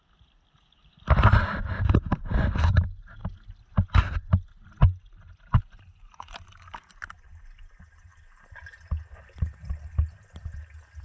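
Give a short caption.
Action camera dipped into a garden fish pond.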